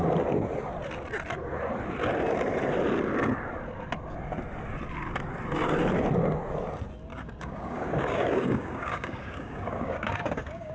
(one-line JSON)
{"title": "Berlin, Gleisdreieck", "date": "2011-11-12 13:15:00", "description": "skaters excercising. the huge and fascinating area at Gleisdreieck is slowly developed into a park.", "latitude": "52.50", "longitude": "13.37", "altitude": "39", "timezone": "Europe/Berlin"}